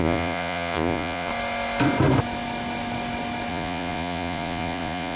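A few knocks as the fuel filler cap comes off a tractor's tank and the pump nozzle goes in, then a fuel pump running with a steady hum from about two seconds in as it fills the tank.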